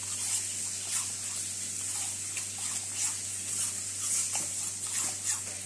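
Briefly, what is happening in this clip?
A spoon stirring a wet mix of oats and chia seeds in a ceramic bowl.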